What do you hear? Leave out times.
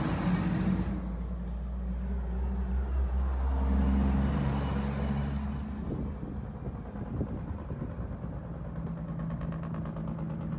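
Heavy diesel dump trucks passing close one after the other: a loaded International cabover goes by first with a rising whistle over its engine.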